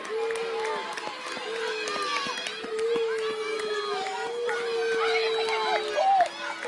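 Several spectators' voices overlapping, calling out and shouting encouragement to runners, with some drawn-out shouts.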